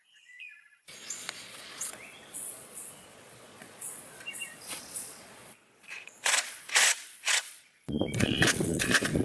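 Cordless drill driving screws into a wooden fence post: three short bursts of the motor, then a longer run of about two seconds near the end. Birds chirp faintly in the first half.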